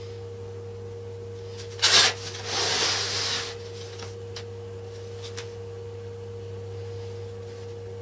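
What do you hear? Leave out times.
A pen scratching along a steel ruler and the ruler rubbing on a laminate flooring board, in a few brief scrapes, over a steady low hum with a fainter higher tone above it.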